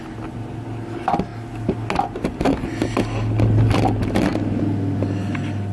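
Irregular clicks and knocks of shirts and press parts being handled at a manual screen-printing press, over a steady low hum that cuts off abruptly near the end.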